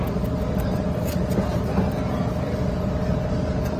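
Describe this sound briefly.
A steady low motor hum runs throughout, with faint light scraping and ticking.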